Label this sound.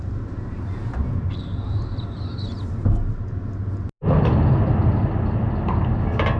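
traffic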